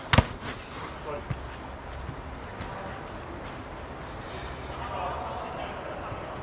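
Footballers' distant shouts and calls echoing under an inflatable sports dome, over a steady rumble. Two sharp, loud knocks about a second apart near the start, and a fainter one about a second in.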